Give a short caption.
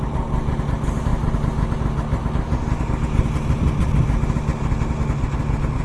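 Snowmobile engine idling steadily.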